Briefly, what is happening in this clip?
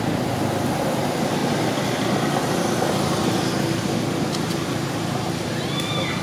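A motor engine running steadily in the background, swelling a little mid-way.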